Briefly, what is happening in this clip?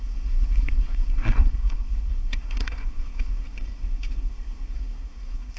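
Clicks and knocks from a fishing rod and reel being handled during a cast from a kayak, over a low rumble.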